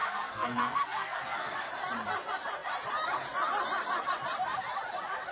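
Several voices laughing and chattering at once, dense and continuous.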